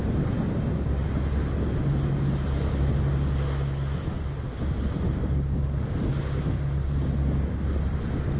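Ferry underway at sea: a steady low engine drone under the rush of water along the hull, with wind buffeting the microphone.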